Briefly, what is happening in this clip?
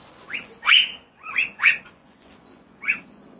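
Birds calling.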